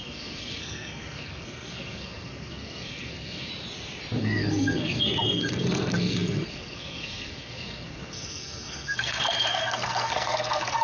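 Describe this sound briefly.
Short separate spells of water pouring and trickling, with small bird chirps.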